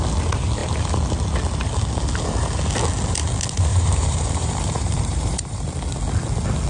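Fatwood shavings burning in a small metal stove: a steady low rushing with several sharp crackling pops, the loudest about five and a half seconds in.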